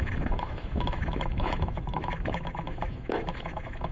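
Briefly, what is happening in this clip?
Wind rumbling on the microphone.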